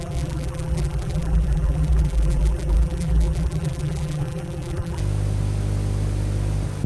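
Steady mains hum with a faint hiss from an old videotape recording, no programme sound. A single click comes near the end, after which the hum is weaker.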